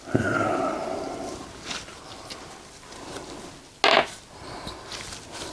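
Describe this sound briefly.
Occasional light clicks and knocks of small metal engine parts being handled on a workbench.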